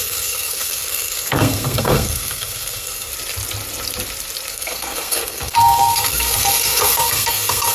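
Sliced onion and potato sizzling in oil and ghee in a pressure cooker, with a spoon scraping against the pot as they are stirred: one scrape about a second in, then frequent clicks and scrapes in the second half.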